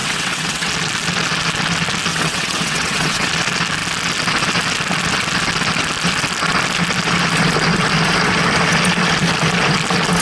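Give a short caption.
Cessna 172N's Lycoming O-320 four-cylinder engine and propeller running steadily at reduced power on final approach, under heavy wind rush on the outside-mounted microphone.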